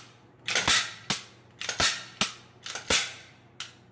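Freshly reassembled Glock pistol being function-checked by hand: a series of sharp metallic clicks and snaps from the slide being racked and the striker being dry-fired. There are about nine clicks at roughly two a second, some in close pairs.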